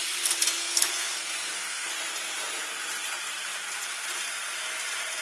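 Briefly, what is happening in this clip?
Model trains running on a layout: a steady whirring clatter of small motors and wheels on the track.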